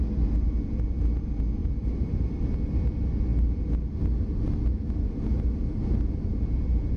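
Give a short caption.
Cabin noise inside a Boeing 737-400 descending on approach: a loud, steady low rumble of its CFM56 engines and rushing air.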